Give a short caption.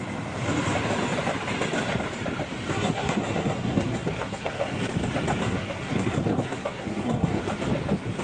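Pakistan Railways GEU-40 diesel locomotive approaching at speed with a passenger train, its engine rumble growing steadily louder.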